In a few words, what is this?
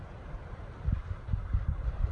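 stream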